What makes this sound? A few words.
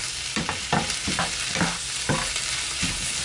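stir-fry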